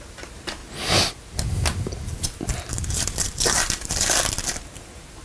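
Foil wrapper of a Topps Chrome baseball card pack being torn open and crinkled by hand, faint, starting about a second in and stopping shortly before the end.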